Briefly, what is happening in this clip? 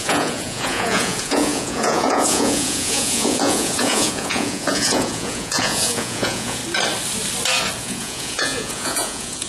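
Metal wok spatula scraping and tossing Phad Thai rice noodles around a hot carbon-steel wok.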